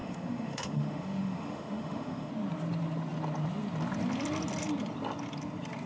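Steel step clamps and a workpiece handled on a steel T-slot milling table, with one sharp metallic click about half a second in. Behind it a faint background sound rises and falls slowly in pitch.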